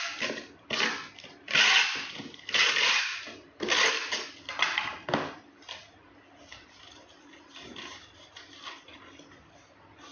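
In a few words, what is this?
cardboard box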